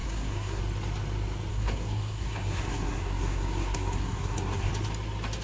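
JCB 3DX backhoe loader's diesel engine running steadily, with a few faint clicks over it.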